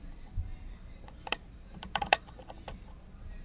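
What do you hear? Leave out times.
Dimple pick working the pins of a Miwa JN (Kaba 20) dimple lock cylinder under tension.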